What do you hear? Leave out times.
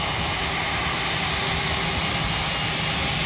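Airbus A319 airliner's jet engines at taxi power: a steady high whine over a rumble.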